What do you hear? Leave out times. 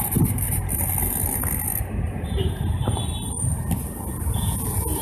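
Steady low rumble of road traffic passing beside the highway.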